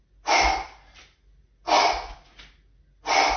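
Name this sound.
breathing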